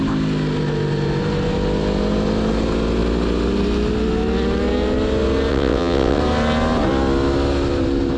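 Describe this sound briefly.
Aprilia Tuono V4 1100 Factory's V4 engine pulling under load, its pitch rising and falling in long, smooth sweeps as the throttle is rolled on and off.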